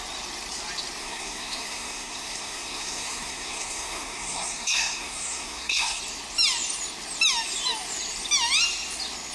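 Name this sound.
swan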